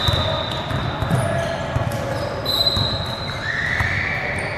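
A ball bouncing and thudding on a hard indoor court in irregular knocks, with a few drawn-out high squeaks and voices in the background.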